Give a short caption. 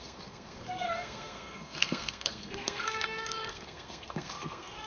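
Several domestic cats meowing for food.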